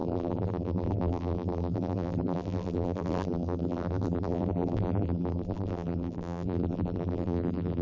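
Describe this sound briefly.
Thunder rolling on without a break.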